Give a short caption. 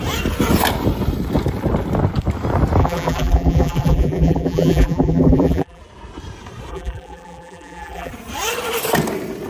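Altis Sigma electric dirt bikes riding on a dirt jump track: rushing wind on a moving camera's microphone and tyres on dirt, with the bike's electric drive whining briefly as it rises and falls.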